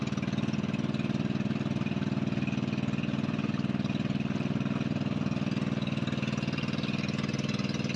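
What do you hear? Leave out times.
Small boat's motor running steadily at an even speed, with a constant low hum and no change in pitch.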